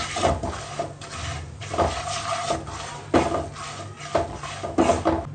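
Wooden spatula stirring and scraping a thick spice-and-gram-flour masala around a non-stick kadhai, in repeated uneven strokes.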